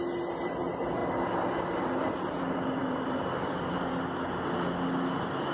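São Paulo Metro Frota J train moving at an underground station platform: a steady rumble with humming electric motor tones that shift pitch in steps.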